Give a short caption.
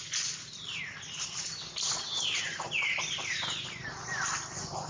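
A newborn macaque squealing: a run of high-pitched calls, each falling in pitch, with a few sharp clicks between them.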